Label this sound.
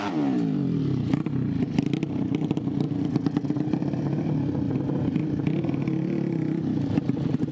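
motorcycle engine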